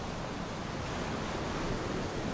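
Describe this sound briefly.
Ocean surf: waves breaking and foaming, a steady rushing noise.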